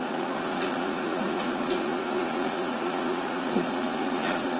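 Steady machine hum with a faint whir and several faint clicks, as a spoked metal 35mm film reel is handled on a rewind bench.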